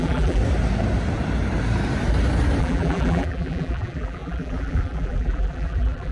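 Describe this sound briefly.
Street traffic: cars and a city bus passing on a busy road, with a steady low rumble.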